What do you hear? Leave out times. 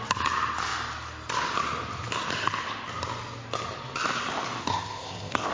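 Pickleball paddles striking a hard plastic pickleball in a rally.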